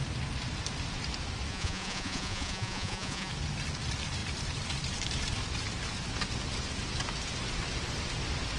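A steady hiss with scattered light ticks and patter, like rain or rustling leaves.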